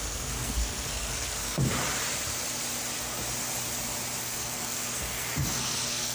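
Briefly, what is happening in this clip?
Rug-washing equipment running: a steady rushing hiss over a low motor hum, broken by a few short knocks.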